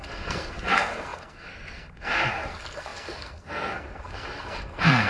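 Shallow marsh water sloshing and splashing with each wading step, in uneven surges about once a second. A short falling voice sound comes near the end.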